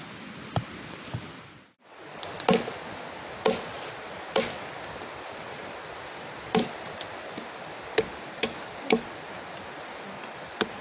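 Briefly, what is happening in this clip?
Wood being chopped with a hand blade.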